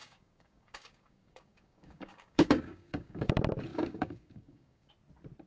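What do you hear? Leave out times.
Clicks and knocks from a toy foam-dart blaster being handled.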